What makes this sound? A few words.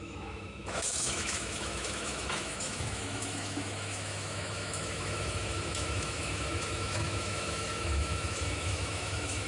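water tap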